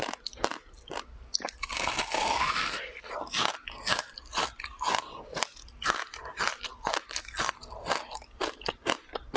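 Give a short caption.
Close-miked crunching and chewing as a hard, brittle food is bitten.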